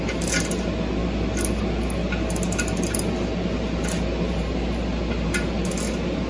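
Hand ratchet clicking in short strokes as the clutch pressure plate bolts are snugged down onto the flywheel, with a quick run of clicks around the middle. A wall-mounted air conditioner hums steadily underneath.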